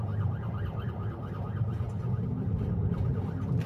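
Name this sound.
siren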